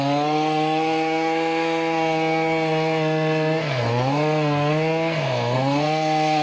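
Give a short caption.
Stihl chainsaw cross-cutting a thick tree trunk at full throttle. Its pitch dips briefly several times as the chain bogs down in the wood.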